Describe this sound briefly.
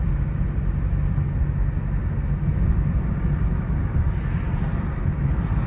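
A 2014 Nissan Micra with automatic transmission driving.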